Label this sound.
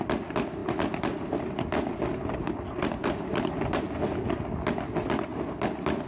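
fireworks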